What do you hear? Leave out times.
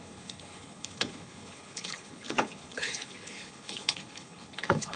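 Kitchen knife cutting sea cucumber on a wooden cutting board: scattered short knocks and taps.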